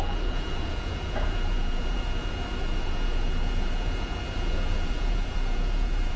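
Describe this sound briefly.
Seoul Subway Line 8 train running, heard from inside the passenger car: a steady low rumble with several steady high whining tones over it, swelling and easing slightly.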